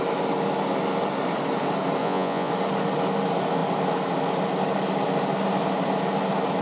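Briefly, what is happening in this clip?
Combine harvester running steadily while it cuts rice, heard from inside the cab: a constant machine drone with several steady hum tones.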